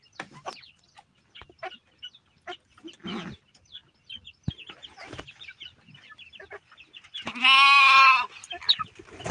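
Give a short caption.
Chickens in a coop.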